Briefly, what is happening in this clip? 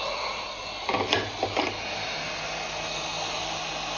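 Heat gun blowing steadily, an even rush of fan and air.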